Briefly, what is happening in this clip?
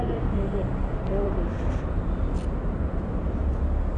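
Steady low rumble of roadside traffic and wind.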